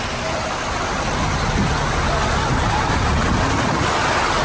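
Steady background noise of vehicles at a crowded stop, slowly getting a little louder.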